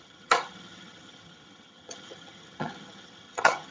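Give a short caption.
Letter tiles clicking against a board as they are taken off and put on: four sharp clicks.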